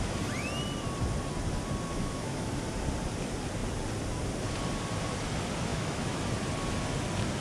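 Steady rushing of a shallow, fast mountain river running over rocks and small rapids.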